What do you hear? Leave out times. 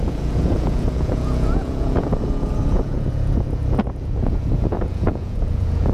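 Motorcycle ride at speed: heavy wind buffeting on the microphone over a running motorcycle engine. The engine's pitch climbs several times as it accelerates.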